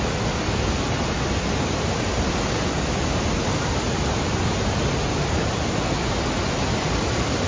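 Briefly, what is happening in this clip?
Iguazú Falls' cascades heard close up: a loud, steady rush of falling water.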